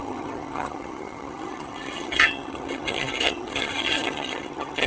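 Electrical wire being pulled and dragged across concrete: a sharp metallic clink about two and a half seconds in, then repeated scraping and rubbing as the wire slides. A steady low hum runs underneath.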